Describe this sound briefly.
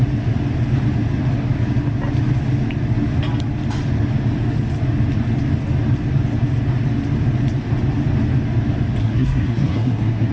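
Restaurant exhaust fan running with a steady low drone, with a few faint light clicks.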